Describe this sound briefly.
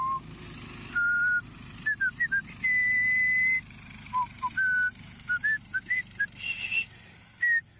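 A person whistling a tune: a string of held notes with short slides between them.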